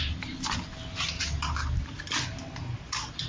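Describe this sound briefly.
Irregular small metallic clicks and ticks from a hex key turning bolts and knocking against a motorcycle footpeg bracket as it is fitted, over a faint low rumble.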